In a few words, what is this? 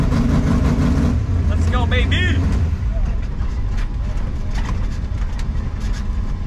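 race car engine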